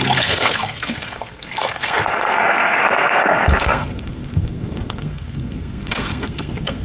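Water splashing and sloshing as clothes are washed by hand in a plastic tub. About three and a half seconds in there is a sharp click, then the faint crackle and scattered ticks of a spinning vinyl record under the stylus.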